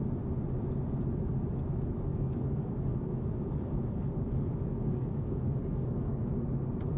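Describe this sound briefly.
Steady low cabin noise of a jet airliner in flight: engine and airflow rumble heard from inside the passenger cabin.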